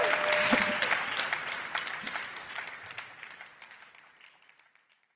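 Audience applauding, the clapping thinning and fading away to silence about four and a half seconds in.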